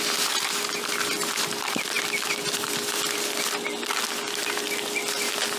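Bag of play sand crinkling and rustling as it is handled and tipped by its spout to pour sand into a plug hole, with a run of irregular small crackles and a few louder rustles.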